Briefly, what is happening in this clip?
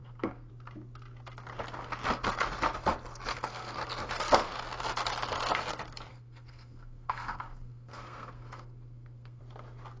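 Clear plastic packaging being slit with a utility knife and pulled off a plastic blister tray: crinkling, tearing and scraping in clusters of sharp clicks.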